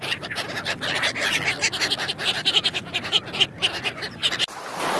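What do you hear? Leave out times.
Three loud, short squawks from a blue-and-yellow macaw.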